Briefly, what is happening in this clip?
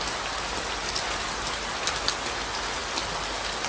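Steady rain falling on wet, muddy ground and puddles, a constant hiss dotted with scattered sharper ticks of single drops.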